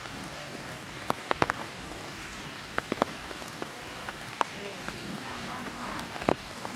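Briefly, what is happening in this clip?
Heavy rain falling on forest foliage, a steady hiss with frequent sharp, irregular taps of drops striking close by.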